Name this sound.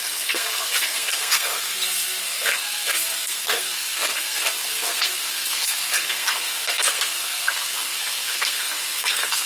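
drill press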